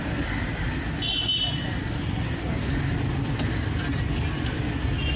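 Steady low rumble of road traffic over the sizzle of bajjis deep-frying in a kadai of oil, with a short high-pitched tone about a second in and again near the end, and a few light clicks.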